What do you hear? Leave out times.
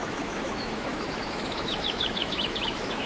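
Steady rush of water from a waterfall and its stream.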